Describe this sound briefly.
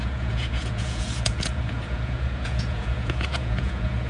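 Football trading cards handled by hand: scattered soft clicks and rustles as cards slide and tap against each other, over a steady low hum.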